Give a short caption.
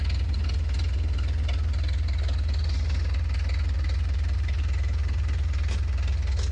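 Engine of a tracked rice-hauling machine running steadily as it carries a heavy load of rice sacks, a constant low mechanical drone.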